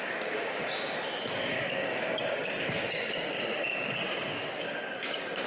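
Badminton rally: rackets striking the shuttlecock in sharp smacks, with shoes squeaking briefly on the court floor, over a steady background of hall chatter.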